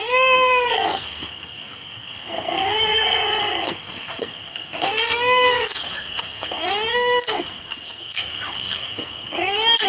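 A cat meowing repeatedly: about five drawn-out, arching meows, with a few sharp clicks in between.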